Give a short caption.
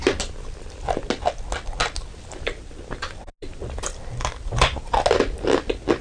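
Chalk bars being bitten and chewed: dense, crisp crunching bite after bite.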